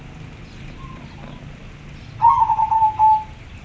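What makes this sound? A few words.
zebra dove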